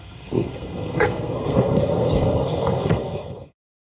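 Golf cart setting off along a paved path: a low rumble with a couple of sharp clunks and a faint steady whine. The sound cuts off suddenly just before the end.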